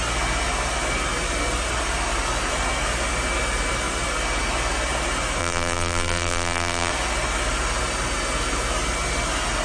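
Handheld hair dryer running steadily, blowing on long hair. It gives an even rush of air with a faint high whine.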